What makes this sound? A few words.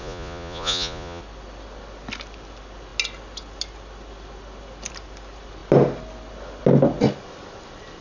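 pouring water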